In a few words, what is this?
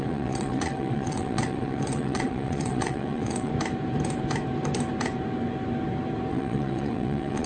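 camera shutter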